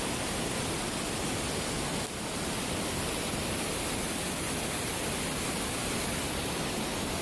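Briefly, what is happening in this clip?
Helvetesfallet, a large waterfall, rushing: a loud, steady, unbroken roar of falling white water.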